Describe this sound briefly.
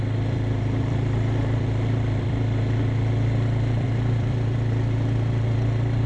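Yamaha Bear Tracker 250 quad's single-cylinder four-stroke engine running at a steady pace under way, with an even note that neither rises nor falls.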